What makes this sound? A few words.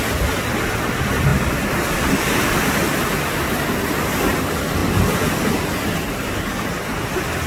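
sea waves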